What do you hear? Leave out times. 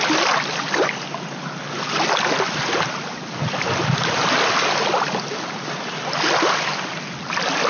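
Sea water lapping and sloshing.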